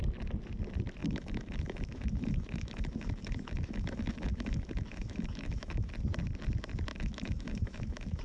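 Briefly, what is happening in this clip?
Wind buffeting the microphone of a camera worn on a small dog's harness: a steady low rumble with frequent small knocks and rustles as the dog moves.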